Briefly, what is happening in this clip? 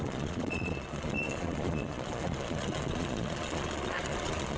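Plymouth 35T diesel switcher locomotive running as it hauls two cabooses slowly, its engine rumbling steadily with rattling and knocking of the running gear.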